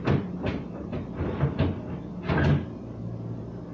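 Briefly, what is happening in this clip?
Refrigerator shelves, drawers and containers being handled while the fridge is cleaned out.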